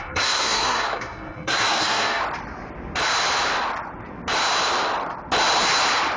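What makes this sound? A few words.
handgun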